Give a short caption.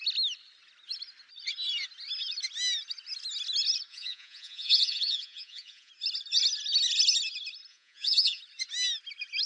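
Fulvous whistling ducks calling as a flock: many overlapping high, squeaky whistled notes that rise and fall, going on without a break.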